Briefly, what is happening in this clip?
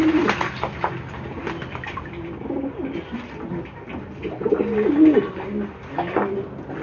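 Domestic pigeons cooing over and over, low and continuous. A few short bursts of wing-flapping and splashing come from birds bathing in a water basin.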